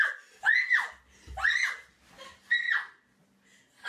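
A woman screaming in fright: four high-pitched shrieks, each about half a second long and about a second apart, with a low thump about one and a half seconds in.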